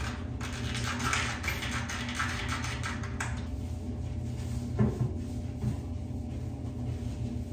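A trigger spray bottle spritzing a few times onto a folded paper tissue, with paper rustling, over the first half. Then a quieter stretch of the tissue wiping a plastic toilet seat, with one light click a little past halfway.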